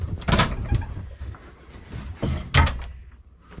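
Wooden hut door being handled and swung open, with a sharp knock about half a second in and a couple more knocks a little before three seconds.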